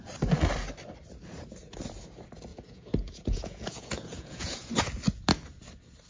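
A cardboard dash-cam box being handled as its printed sleeve is slid off: card rubbing and scraping on card, with a couple of sharp clicks about two-thirds of the way through.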